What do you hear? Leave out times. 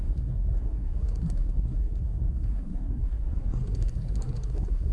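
Toyota FJ Cruiser's 4.0-litre V6 and tyres on a snowy dirt road, heard from inside the cabin as a steady low drone. The engine note rises and falls a little at times, with a couple of faint clicks or rattles along the way.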